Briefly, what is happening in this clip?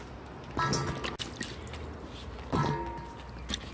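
Scattered knocks and clicks of cooking work.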